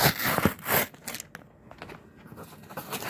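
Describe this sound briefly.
Cardboard shipping box being torn and pried open by hand.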